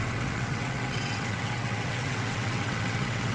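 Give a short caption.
Fendt 108 SA tractor engine running steadily while pulling a rotary hay tedder.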